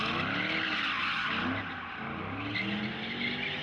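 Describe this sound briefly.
A Ford Mustang's engine is revved up and down again and again as the car slides around cone turns, with long stretches of loud tire squeal.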